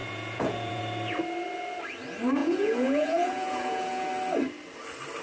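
Formlabs Form 2 resin 3D printer's stepper motors whining as the resin tank and build platform move between layers. Steady tones shift in pitch, with a sharp click about half a second in. Then a whine rises in pitch for about a second, holds, and stops shortly before the end.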